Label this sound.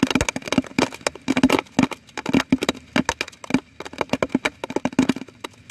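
water drops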